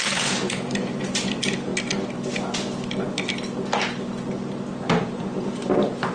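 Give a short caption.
Parts of an APS ASR 112 airsoft rifle being handled and fitted together: a run of sharp plastic and metal clicks and clacks.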